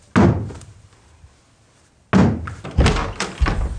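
Dull thuds on a wooden door: a sharp one just after the start, another about two seconds later, then a few more in quick succession.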